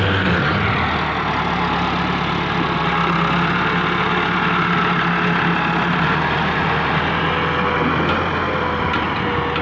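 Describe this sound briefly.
Massey Ferguson MF 385 tractor's four-cylinder diesel engine running under load as it pulls a heavily loaded trolley.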